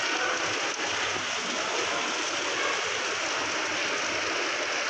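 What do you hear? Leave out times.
Torrential rain pouring onto paved ground, puddles and trees: a steady, unbroken hiss of rain.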